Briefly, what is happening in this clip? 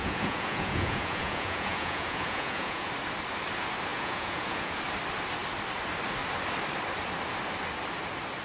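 Steady rain falling.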